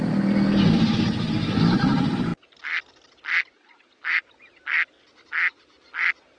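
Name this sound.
animal calls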